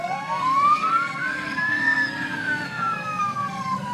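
Several fire truck sirens wailing at once, the loudest rising slowly for about two seconds and then falling, over a low engine rumble.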